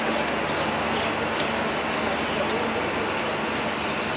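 Broad-gauge passenger train coaches rolling slowly past a platform, a steady even rumble and hiss without a clear wheel-beat, with faint distant voices and a couple of faint high chirps.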